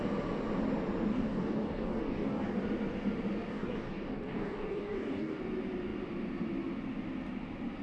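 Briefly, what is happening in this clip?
Saitama Railway 2000 series electric train running on Mitsubishi IGBT VVVF inverter drive, its motor whine gliding steadily downward in pitch over rail rumble as the train slows.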